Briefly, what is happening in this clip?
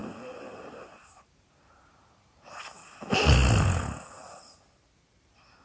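People snoring in their sleep.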